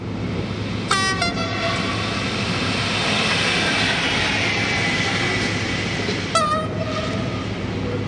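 A train running with a steady rumble, its horn sounding twice: a short blast about half a second in and a longer one near the end.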